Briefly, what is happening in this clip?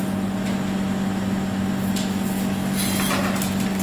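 Steady electric motor hum at an even level.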